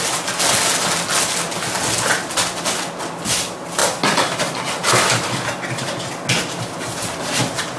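Accessories being packed into a small cardboard box by hand: plastic bags rustling and cardboard scraping, with several sharp taps and knocks as items and flaps go in.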